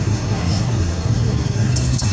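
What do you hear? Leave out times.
Steady low outdoor rumble.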